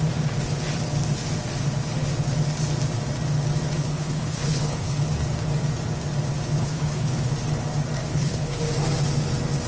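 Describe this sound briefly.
Thick wagyu steak sizzling on a hot steel teppanyaki griddle over a steady low hum.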